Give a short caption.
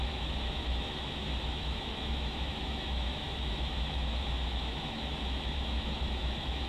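Indoor vertical wind tunnel in operation: a loud, steady rush of air through the flight chamber with a heavy low rumble underneath, unchanging throughout.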